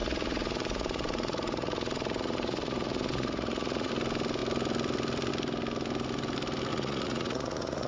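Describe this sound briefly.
Kubota single-cylinder diesel engine on a two-wheel walking tractor running steadily under load as it pulls a loaded trailer through a muddy rice field.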